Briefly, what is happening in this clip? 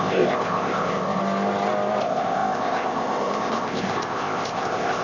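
VW Golf II GTI 16V's 1.8-litre sixteen-valve four-cylinder engine heard from inside the cabin, pulling through the gears.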